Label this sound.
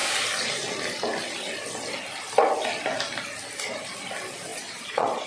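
frying onions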